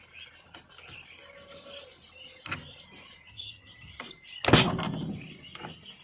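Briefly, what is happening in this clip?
Cab door of a JCB 3DX backhoe being unlocked and opened, with sharp clicks of the key and lock.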